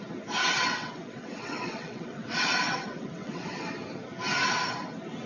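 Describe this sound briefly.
A woman's breathing during squats.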